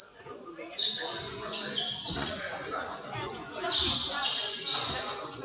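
Indoor basketball game: a basketball bouncing a few times on the wooden gym floor, short high sneaker squeaks, and the voices of players and spectators echoing in the sports hall.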